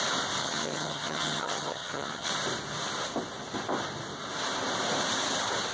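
Soft rustling and a few light bumps as a small child clambers over a fabric sofa with a large stuffed bear.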